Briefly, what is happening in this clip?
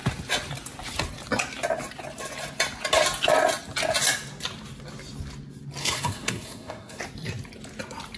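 Pit bulls licking stainless steel divided feeding plates, the tongue and teeth clinking and scraping on the metal in quick irregular bursts.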